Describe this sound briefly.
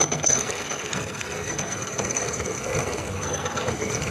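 Bench drill press running and drilling through a thin perforated steel plate. It runs in two stretches.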